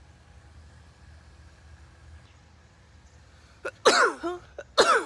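A woman sneezing twice, about a second apart, near the end; each is a sudden loud burst whose pitch slides down. Before the sneezes there is only a faint low background rumble.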